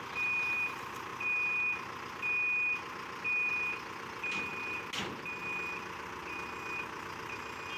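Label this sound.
reversing alarm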